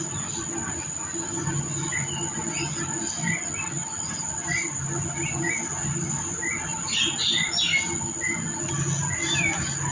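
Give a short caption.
Background ambience: a steady high-pitched insect drone, with small birds chirping on and off.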